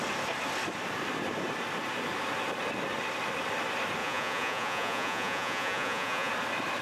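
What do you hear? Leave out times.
Steady mechanical noise of idling heavy vehicles and equipment, a constant hum with a few faint steady tones and no clear events.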